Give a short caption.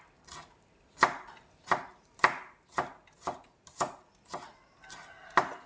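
Kitchen knife mincing garlic on a wooden cutting board.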